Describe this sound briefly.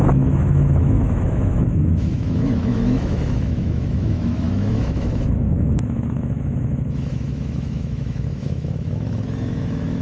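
Motorcycle being ridden, its engine running continuously and rising and falling in pitch with the throttle.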